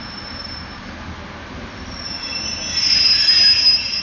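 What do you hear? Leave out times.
Northern Class 144 Pacer diesel multiple unit running into a station and slowing, with a steady engine and rail rumble.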